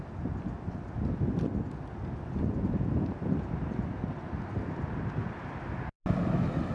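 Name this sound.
traffic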